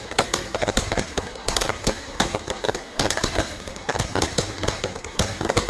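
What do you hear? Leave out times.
Fireworks launched a few metres away.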